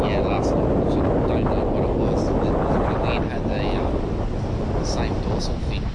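Strong wind buffeting the microphone, a loud steady low rumble, with a man's voice partly buried under it.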